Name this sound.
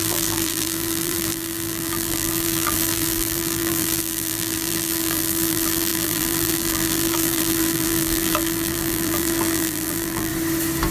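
frying food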